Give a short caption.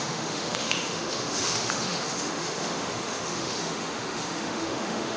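Sliced bitter gourd deep-frying in hot oil: a steady sizzle with small pops and crackles scattered through it as fresh pieces are dropped in.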